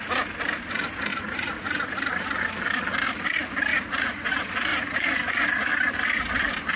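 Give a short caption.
Gannet breeding colony: a dense chorus of many birds calling at once, a constant din of short, repeated calls that swells and eases but never stops.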